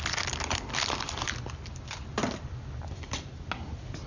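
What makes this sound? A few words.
plastic wrapper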